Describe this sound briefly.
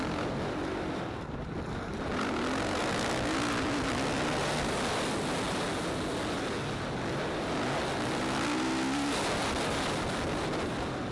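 Motocross bike engine heard from on board at speed, revving up and easing off again and again through the corners.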